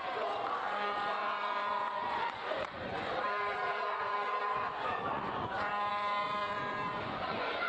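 Spectators' horns blowing three long held blasts, each lasting a second or more, over a steady crowd hubbub as a goal is celebrated.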